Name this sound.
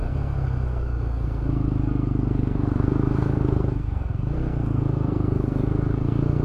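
motorcycle engine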